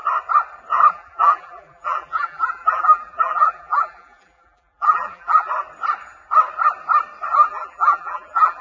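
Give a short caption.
Young West Siberian Laikas barking in quick, steady succession, baying a maral (red deer) to hold it in place for the hunter.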